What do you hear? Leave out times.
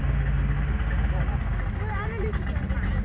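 An Audi S2 coupé and a Pontiac Trans Am idling side by side at a drag-race start line.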